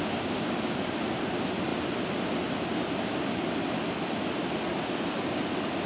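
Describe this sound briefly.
Water spilling steadily over the saw-toothed V-notch weirs of water-treatment settling basins, an even rushing.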